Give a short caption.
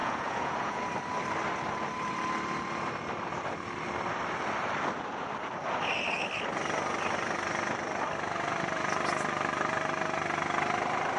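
SODI RX8 rental kart's single-cylinder four-stroke engine running at speed on track, its pitch rising and falling repeatedly as it speeds up and slows.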